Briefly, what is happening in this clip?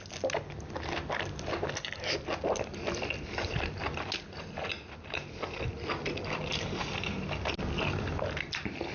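Close-miked eating sounds: biting into and chewing sauce-coated giant tiger prawn, with occasional crunches and wet mouth noises in irregular bursts.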